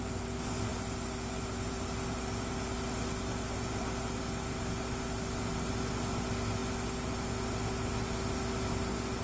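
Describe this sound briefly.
Pneumatic pole drill (HQ PPD112L) running.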